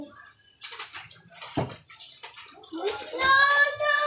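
A young girl's wordless vocal sound, held on one steady high pitch for about a second near the end, after scattered rustling and a soft knock.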